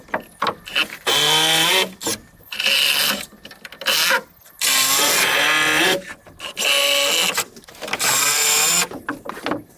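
Cordless drill-driver driving screws into timber rafters, in six short runs of under a second each, with small knocks and clicks in between.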